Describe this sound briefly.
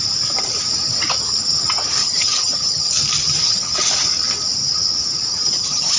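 Steady, high-pitched insect chorus that runs on without a break, with scattered soft rustles and clicks over it.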